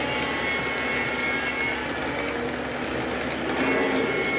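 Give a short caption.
Lionel O-gauge model freight train rolling past on the track, a steady rumble and clatter of wheels on rail.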